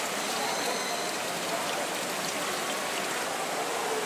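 Steady rush of running or falling water. A faint, thin high whistle comes in briefly about a second in.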